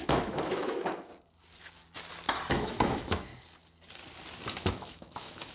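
Plastic packaging crinkling and rustling while a trolling motor is unwrapped on a tabletop, with irregular knocks and thunks as its parts are handled and set down, one sharp knock about four and a half seconds in.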